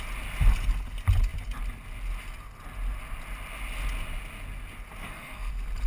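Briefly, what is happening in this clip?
Downhill mountain bike ridden fast over a rough dirt trail, heard from a helmet camera: wind buffets the microphone, the tyres rush over dirt and the bike rattles, with sharp knocks from bumps.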